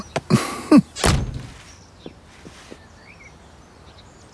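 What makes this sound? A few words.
door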